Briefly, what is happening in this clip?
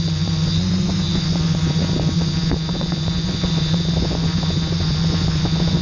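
A quadcopter's brushless motors and propellers running steadily.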